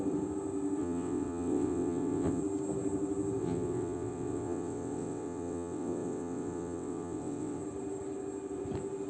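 A bank of small stainless-steel screw oil expellers running together while pressing black cumin seed: a steady mechanical hum with a thin high whine over it, broken by a few light clicks.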